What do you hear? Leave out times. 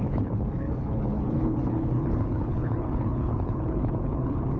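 Riding noise picked up by a camera on a moving e-bike: loud wind rumble on the microphone, with a humming tone that slowly rises and falls.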